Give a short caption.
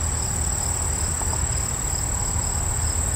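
Field insects, crickets, trilling steadily in a high, even pitch, with a faint pulsing trill below it and a low rumble underneath.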